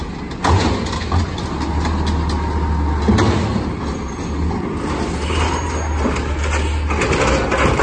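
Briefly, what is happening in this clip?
Diesel engine of an automated side-loader garbage truck running steadily, with several sharp knocks and bangs as the truck works curbside carts with its lifting arm.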